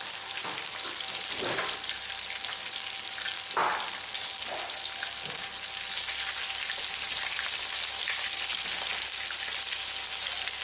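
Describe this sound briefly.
Rolled pastries deep-frying in a pan of hot oil: a steady sizzling hiss of bubbling oil.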